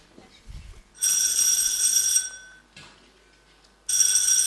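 Desk telephone bell ringing twice, each ring lasting just over a second, with a pause of under two seconds between them.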